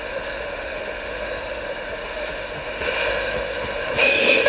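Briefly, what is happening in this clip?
CB radio receiver hissing with static between transmissions, opening with a click.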